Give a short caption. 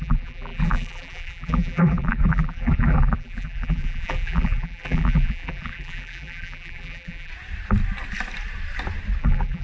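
Kayak paddling: irregular paddle strokes splashing and dripping in the water, over low bumping and rumbling.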